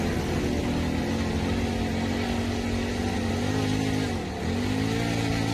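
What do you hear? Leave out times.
Engine of a radio-controlled model aircraft running, its pitch rising and falling several times.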